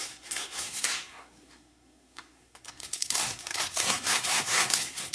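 Serrated bread knife sawing through the crunchy crust of a freshly baked baguette, a crackly rasp of quick back-and-forth strokes. It comes in two runs, with a short lull in the middle as the blade moves through the soft inside.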